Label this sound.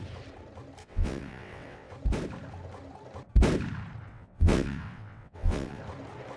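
shotgun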